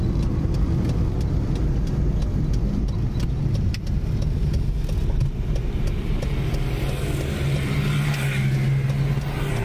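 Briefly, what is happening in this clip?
Small car's engine and tyre noise heard from inside the cabin while it is driven along a street: a steady low rumble.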